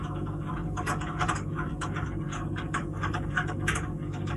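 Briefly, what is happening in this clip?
Assembly of a small wooden flat-pack table.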